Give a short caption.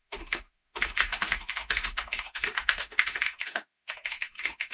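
Typing on a computer keyboard: fast runs of key clicks in bursts.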